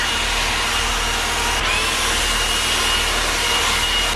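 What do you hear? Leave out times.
Diesel engine of a CAT 259D3 compact track loader running steadily at idle.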